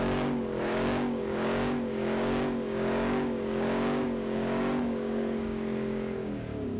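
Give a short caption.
Pickup truck engine revved hard through a burnout while the rear tyres spin on the pavement.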